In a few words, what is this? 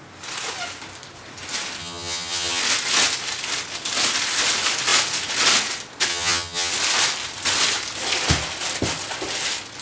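plastic bag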